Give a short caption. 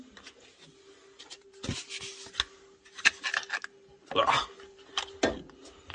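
Wooden spoon spreading thick cheese sauce in a metal baking pan: scattered scrapes and soft wet sounds.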